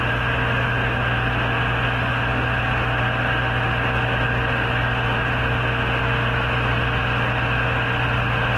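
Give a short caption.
Greenhouse circulation fans running: a steady low hum with a faint airy hiss and a few faint steady tones, unchanging.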